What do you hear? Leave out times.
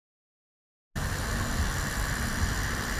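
Silence.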